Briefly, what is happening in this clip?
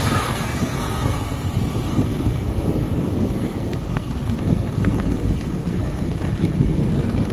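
Passenger coaches of a high-speed express train rushing past, wheels clattering rhythmically over the rails.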